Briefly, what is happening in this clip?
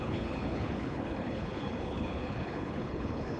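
A long multi-car passenger train rolling past with a steady rumble, and high wheel squeals that come and go as it runs.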